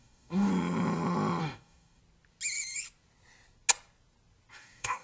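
A young man's straining groan while flexing his arm, lasting about a second. A short high-pitched sound, a sharp click and a few brief vocal sounds follow later.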